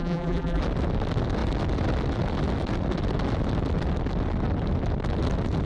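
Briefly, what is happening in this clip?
Loud, steady noise of a tour speedboat running at speed across open water, with heavy wind buffeting the microphone and spray thrown off the hull.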